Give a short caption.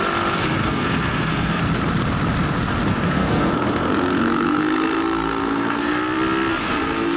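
KTM 690 SMC's single-cylinder engine heard from on board, revving up and easing off again and again as it accelerates out of bends. Heavy wind rush on the microphone runs underneath.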